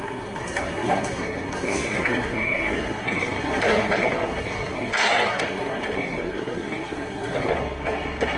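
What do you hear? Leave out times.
A vehicle's reversing alarm beeping in a steady repeating pattern over a running engine, with a few knocks and clatters in between.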